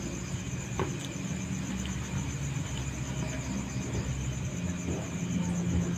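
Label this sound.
crickets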